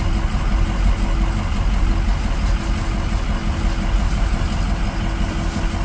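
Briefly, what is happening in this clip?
Ford dually pickup carrying a truck camper, its engine running at low speed while it creeps along a rough dirt trail, heard from inside the cab as a steady drone of engine and tyre noise.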